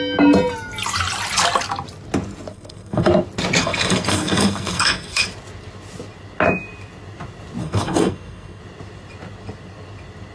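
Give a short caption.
Kitchen handling sounds: scattered clicks and knocks of dishes and containers being set down and moved on a countertop.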